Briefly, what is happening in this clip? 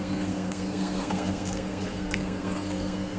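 Close-up chewing of crispy fried chicken: small crunches, clicks and mouth smacks, a few sharper, over a steady hum.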